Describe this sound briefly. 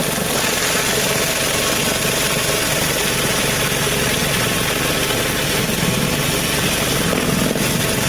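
A pressure washer's engine running steadily, with the spraying hiss of a Mi-T-M 20-inch surface cleaner being pushed over wet concrete.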